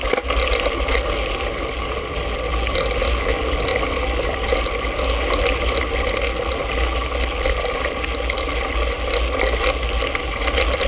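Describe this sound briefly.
Mountain bike ridden over a rough dirt singletrack, heard through a handlebar-mounted action camera: a steady rumble and rattle of the bike and tyres on the trail, with wind on the microphone and a few sharp knocks from bumps.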